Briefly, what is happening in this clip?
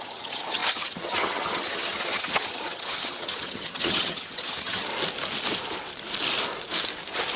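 Leafy bush branches and twigs rustling and crackling as they are grabbed and pushed aside by hand, coming and going in irregular surges.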